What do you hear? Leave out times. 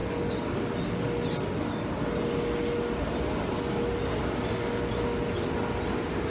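Steady loud rumble of a Long Island Rail Road train standing at a station platform, with a steady mid-pitched hum running through it that drops out briefly a few times.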